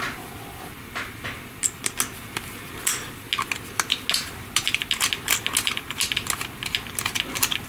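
Small, irregular clicks and taps of a screwdriver tip working a little brass jet into a lawnmower carburetor body. The clicks come quicker and thicker in the second half.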